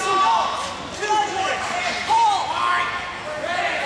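Voices in a large, echoing gym hall: people talking and chattering around the sparring mats.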